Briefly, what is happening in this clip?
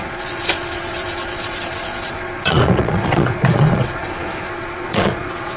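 Small metal revolver parts being handled on a workbench during hand cleaning.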